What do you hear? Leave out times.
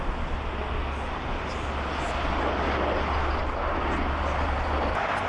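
Jet airliner engines at an airport.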